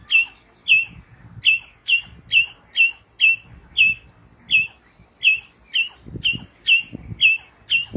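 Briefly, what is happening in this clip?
A palm squirrel calling over and over.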